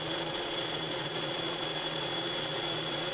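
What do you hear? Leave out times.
Mazak CNC turning lathe running a roughing pass with a 55-degree diamond insert: a steady machine hum with a high, steady whine over the even hiss of the spindle and coolant.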